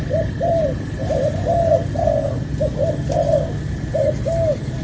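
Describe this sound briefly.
Several spotted doves cooing, their repeated coos overlapping with hardly a break, over a steady low hum.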